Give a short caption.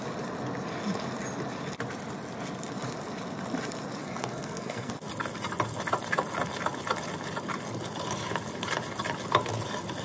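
Butter, sugar and honey melting together in a saucepan on the heat, sizzling steadily while a spoon stirs, with frequent small clicks of the spoon against the pan.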